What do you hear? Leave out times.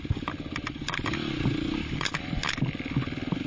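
Yamaha dirt bike engine running under hard riding, its pitch rising and falling as the throttle is worked.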